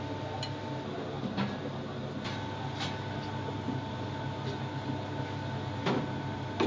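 Restaurant kitchen room tone: a steady low hum of running equipment with a faint steady whine, and a few light clicks and clinks scattered through.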